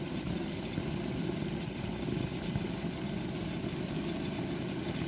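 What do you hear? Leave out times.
Small engine of a portable hydraulic power pack running steadily beside the rail.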